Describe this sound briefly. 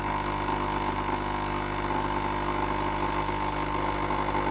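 Capsule coffee machine's pump running with a steady hum while it pours a stream of frothy, milky coffee into a ceramic mug.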